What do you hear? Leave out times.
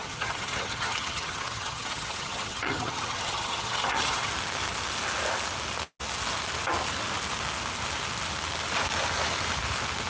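Burger patties sizzling on a Blackstone flat-top griddle, a steady hiss broken by a few short sharp clicks.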